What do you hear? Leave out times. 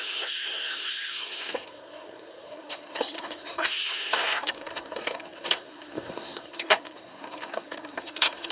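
Electric drill boring into the car's sheet-steel floor pan, its motor pitch sagging and recovering as the bit bites and eases off.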